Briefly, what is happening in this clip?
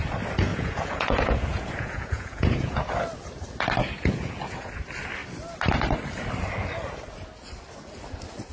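Military rifle fire: about a dozen sharp shots and short rapid strings of shots at irregular intervals from soldiers advancing on foot.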